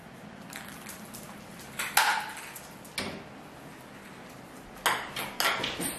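A small plastic ball, batted by a cat, clicking and bouncing on a hard tile floor: a sharp knock with a brief ring about two seconds in, another a second later, and a quick run of clicks near the end.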